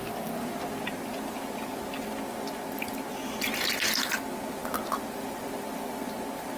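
Liquid being poured and dripping, a brief cluster of splashes and drips about three seconds in, over a faint steady hum.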